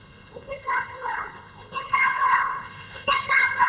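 A toddler's high-pitched wordless vocalizing: three short calls, each falling in pitch at its end.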